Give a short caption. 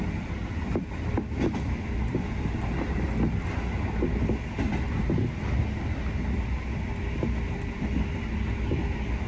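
Kotoden electric train running at speed, heard from inside the front of the car: a steady, loud rumble of wheels and running gear, with scattered clicks as the wheels pass over rail joints.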